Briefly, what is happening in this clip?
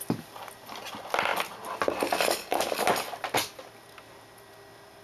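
Clattering and rustling as cables are handled and moved around a Pioneer double-DIN head unit.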